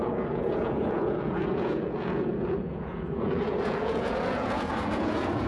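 Aircraft engine noise that holds steady, dips briefly about two and a half seconds in, then rises again.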